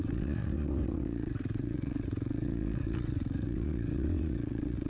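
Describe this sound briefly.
KTM 450 XC-F dirt bike's single-cylinder four-stroke engine running loud as the rider opens and closes the throttle on a rough trail, with occasional knocks and clatter from the bike over the ground.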